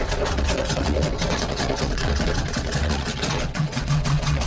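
Power tool motor running steadily with a rough rasping, cutting a slot through a blue plastic tank wall.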